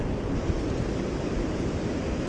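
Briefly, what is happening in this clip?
Steady rushing of water pouring over a low-head dam and churning below it, with wind buffeting the microphone.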